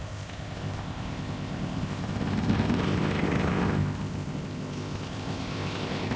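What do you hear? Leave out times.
A long column of motorcycles, mostly Harley-Davidson V-twin touring bikes, riding past at low speed, their engines blending into a steady rumble.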